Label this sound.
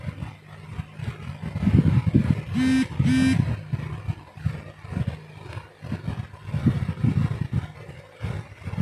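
beep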